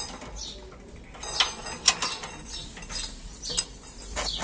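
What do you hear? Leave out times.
Irregular metallic clicks and scrapes of a hand wrench working on a brake caliper's bolts as they are tightened.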